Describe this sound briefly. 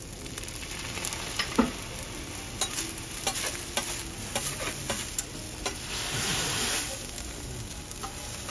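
Garlic fried rice sizzling on a steel teppanyaki griddle while a spatula and a two-pronged fork chop, scrape and turn it, with frequent metal clicks and scrapes against the plate.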